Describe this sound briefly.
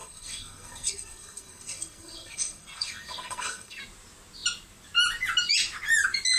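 A courting pair of budgerigars chirping and chattering in short, high bursts, with quieter stretches between and a few lower squawks.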